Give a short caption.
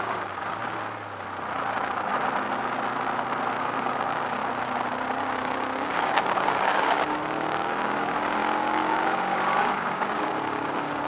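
Subaru Impreza WRX's turbocharged flat-four engine heard from inside the cabin at racing speed.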